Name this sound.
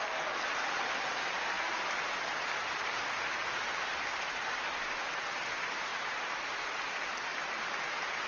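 applause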